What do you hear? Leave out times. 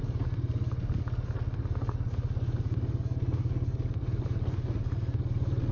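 Motorcycle engine running steadily while riding an off-road trail, with a few light knocks and rattles.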